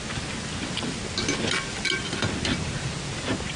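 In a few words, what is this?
utensils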